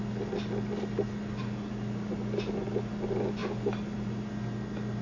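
A steady low hum with a few faint, soft taps and knocks as a sheet of rolled fondant is handled and laid over a cake on a plate.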